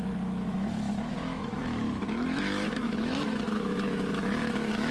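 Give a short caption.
Mini jet boat's three-cylinder two-stroke engine running steadily under way, its pitch swelling and dipping several times with the throttle, over the rush of water from the jet.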